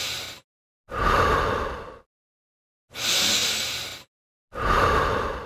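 A man breathing audibly through the mouth in time with push-up repetitions: four breaths about a second each, separated by silence, alternating a sharper in-breath as the body lowers with a fuller out-breath as he pushes up.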